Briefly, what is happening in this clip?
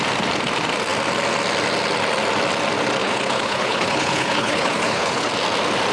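Super stock pulling tractor's turbocharged diesel engine running steadily at idle, with no revving.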